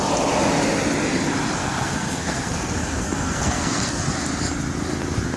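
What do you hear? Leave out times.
A distant passing vehicle.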